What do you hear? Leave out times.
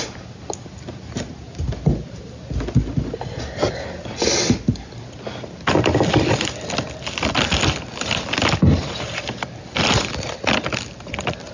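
Plaster cloth being handled and torn: irregular bursts of rustling and tearing with a few sharper cracks, busiest in the first two-thirds.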